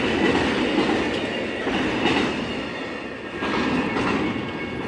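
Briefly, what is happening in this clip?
Amtrak Auto Train's cars rolling past at speed, the wheels clicking over jointed rail in a rhythm of paired clacks.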